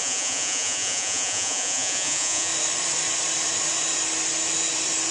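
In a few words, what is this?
belt sander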